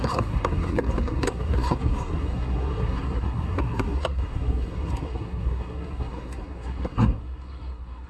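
Small plastic clicks and rattles as a replacement immobilizer module and its wiring connector are handled and pushed into place, over a steady low rumble. A single thump comes about seven seconds in.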